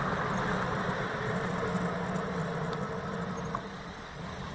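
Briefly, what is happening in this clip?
Road traffic noise and wind on a bicycle camera's microphone while riding among cars and vans.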